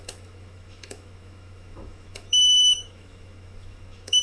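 UPair 2 drone transmitter beeping as its power button is pressed and held: one long high-pitched beep about halfway through, then two short beeps near the end, with a few faint clicks from handling the controller.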